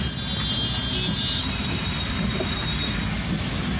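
Steady low rumble of a vehicle driving through heavy rain, road and wind noise heaviest in the low end, with a thin high squeal that fades out about one and a half seconds in.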